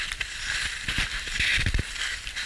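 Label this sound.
footsteps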